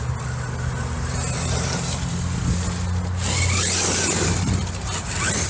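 Brushless electric RC monster truck (Redcat Rampage XTE) driving fast over dirt and grass. Its motor whine rises in pitch and the tyres scrabble and throw dirt as it passes close, loudest about three and a half seconds in.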